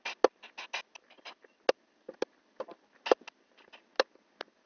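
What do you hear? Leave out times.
Computer mouse buttons clicking: faint, sharp single clicks at irregular intervals, sometimes several in quick succession.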